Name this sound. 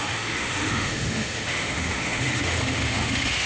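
vehicle engine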